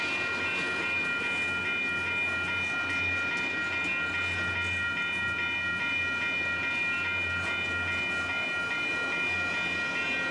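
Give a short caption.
Double-stack container freight train rolling past close by, the cars clattering over the rail joints, with a steady high-pitched squeal held throughout.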